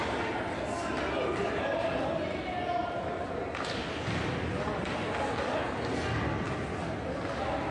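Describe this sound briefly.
Ice hockey play in an indoor rink: repeated sharp knocks and thuds of puck, sticks and players against the boards and ice, over indistinct shouting and talk from players and spectators.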